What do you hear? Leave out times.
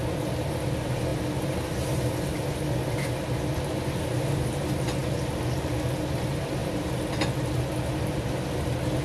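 Steady low fan hum from the kitchen appliances at the stove, with a few light clicks of metal tongs against the wok as crab pieces are turned in the sauce.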